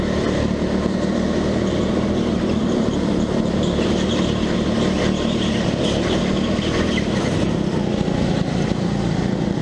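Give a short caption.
Racing kart engine running hard.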